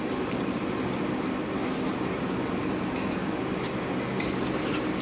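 Steady low hum and rumble of a store's background noise, with a few faint clicks; a voice is heard briefly near the end.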